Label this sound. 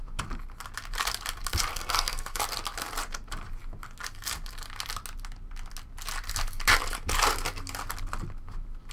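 card pack wrapper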